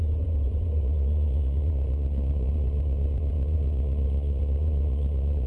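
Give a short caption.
Cessna 152's four-cylinder Lycoming O-235 engine and propeller running at low taxi power, heard from inside the cockpit as a steady low drone.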